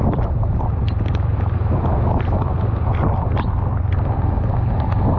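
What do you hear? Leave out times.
Honda Rebel 500's parallel-twin engine running steadily at cruising speed, under wind buffeting the microphone and rain spattering against the bike and rider.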